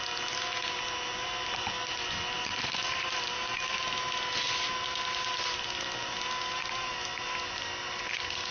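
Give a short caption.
Uniplan E hot wedge welder running as it travels along polyethylene billboard material welding a pole pocket: a steady motor whine with scattered crackles and sharp clicks.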